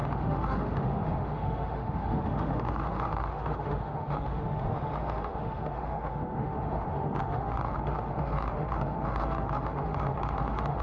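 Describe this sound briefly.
Riding noise picked up by a camera mounted on a moving bicycle: a steady low rumble and wind rush, broken by frequent short rattles and knocks as the bike goes over bumps in the road.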